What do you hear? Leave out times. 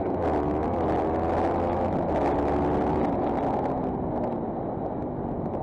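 Motorcycle engine pulling away and accelerating through the gears: the pitch climbs, drops at each upshift, and climbs again.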